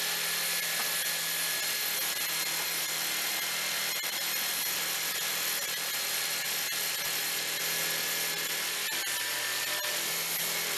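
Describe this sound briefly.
Handheld electric drill running at a steady high whine as it drills into a workpiece.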